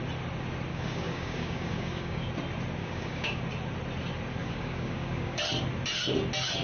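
Steady hiss from the gas stove under a large iron wok, with the steel ladle clinking and scraping against the wok, one knock about halfway and a quick run of clinks from about five and a half seconds in.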